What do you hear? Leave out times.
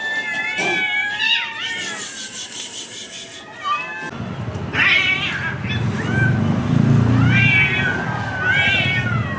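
A crowd of hungry stray cats meowing and yowling over one another, begging for food as they are fed chicken livers.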